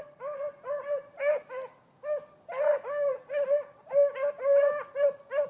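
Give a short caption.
Beagle baying on a rabbit's scent trail.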